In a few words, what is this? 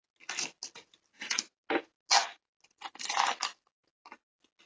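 plastic wrap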